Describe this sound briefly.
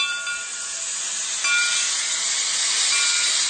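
Chime whistle of a geared steam locomotive sounding two long blasts, a chord of several steady pitches.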